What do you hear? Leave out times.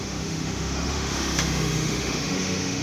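Hindustan Contessa's diesel engine idling steadily, slowly growing a little louder, with a few light clicks over it.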